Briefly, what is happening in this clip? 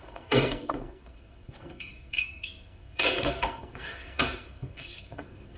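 Metallic clanks and clinks of a torque wrench and socket being worked on bolts in a steel test fixture while breaking them loose.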